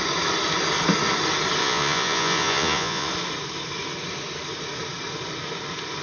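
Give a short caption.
Gas blowtorch flame burning steadily as a copper pipe joint is heated for soldering.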